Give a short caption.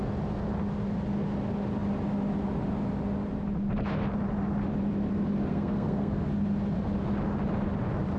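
Jet-drive outboard on an aluminum jon boat running underway at a steady speed. Its engine note holds one pitch over a rush of water and wind.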